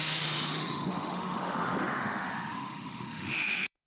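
A vehicle passing close by on the street, a loud rushing noise that swells and sweeps in pitch. It cuts off abruptly near the end.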